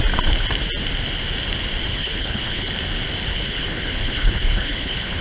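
Small electric water pump of a toy fire truck running with a steady high whine while it pumps a thin jet of water through its hose.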